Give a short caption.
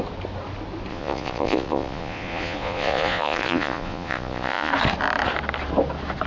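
Roof tiles being handled and set in place.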